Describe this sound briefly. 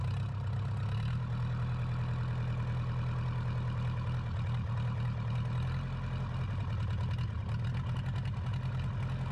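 Freshly rebuilt Yanmar 4JH3E four-cylinder marine diesel running steadily at idle.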